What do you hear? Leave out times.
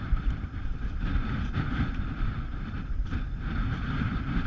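Strong wind buffeting the microphone: a continuous low rumble with repeated sharp gusts.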